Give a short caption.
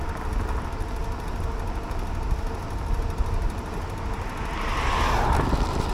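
Teverun Blade GT II electric scooter under way: heavy wind rumble on the microphone, with a faint steady motor whine underneath.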